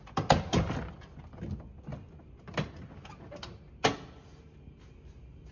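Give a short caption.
Tesla Model Y's plastic frunk bin being worked loose and lifted out of the car: a few sharp knocks.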